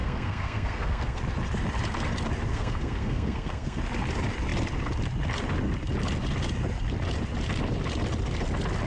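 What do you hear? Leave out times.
Wind buffeting the microphone of a camera on a mountain bike moving fast down a dirt singletrack, over the steady rumble of the tyres on the dirt and frequent sharp knocks and rattles of the bike over rough ground.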